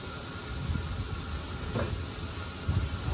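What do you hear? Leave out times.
Chopped tomatoes, green onions and chillies sizzling in hot oil on a large flat iron griddle, a steady hiss.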